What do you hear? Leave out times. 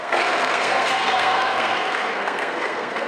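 Celluloid table tennis ball in play.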